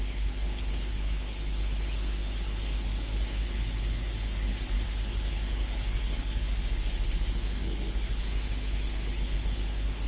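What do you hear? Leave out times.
Steady low-pitched electrical hum under a faint hiss: the background noise of the recording with no distinct event.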